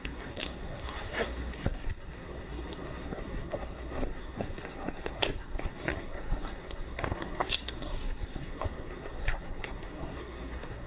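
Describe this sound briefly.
Close-miked mouth sounds of chewing a mouthful of soft cream-and-mango crepe cake: irregular smacking clicks over a low steady hum.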